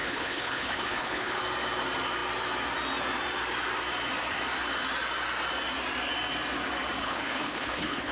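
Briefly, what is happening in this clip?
Robot vacuum cleaners running on carpeted stair treads: a steady whirring noise that holds without a break.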